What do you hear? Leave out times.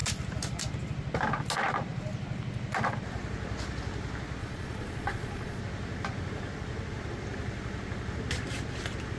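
A series of sharp, irregular knocks and clacks of hard objects.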